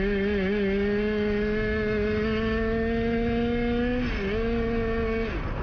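200cc racing kart engine held at full throttle, its pitch climbing slowly, with a brief dip about three and a half seconds in and a sharp fall in revs near the end.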